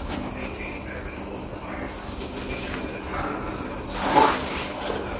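Crickets chirring steadily in the background, faint and high-pitched. About three-quarters through comes a brief rustle, as a body and clothing shift on a yoga mat.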